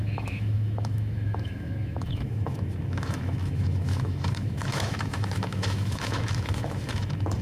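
High-heeled footsteps clicking at a walking pace over a steady low city traffic hum, with a stretch of newspaper pages rustling in the middle.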